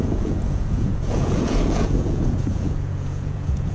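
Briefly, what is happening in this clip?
Wind buffeting the microphone of a camera carried down the slope, a steady low rumble, with the snowboard's edge scraping over tracked, packed snow in several hissing swells as the board turns.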